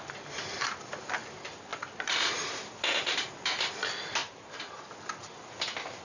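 Scattered light metal clicks and ticks of a 4 mm Allen wrench working the bolts of a motorcycle's front sprocket cover, with a short scraping rustle about two seconds in.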